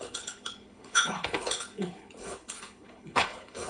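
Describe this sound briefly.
Metal spoons clinking and scraping against glass cups and a tin can while eating: a string of scattered sharp clinks, some briefly ringing.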